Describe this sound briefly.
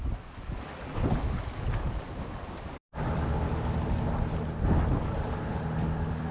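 Sea waves washing and splashing against concrete breakwater blocks, with wind buffeting the microphone.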